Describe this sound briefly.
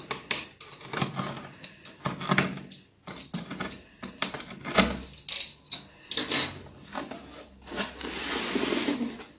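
Utility knife slicing and scraping along packing tape on a cardboard box, a run of irregular clicks, scrapes and cardboard rustles.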